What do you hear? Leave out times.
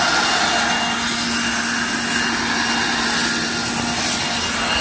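Corded electric leaf blower-vacuum running steadily with a constant motor whine, its rushing air swelling and fading, with a few brief crackles.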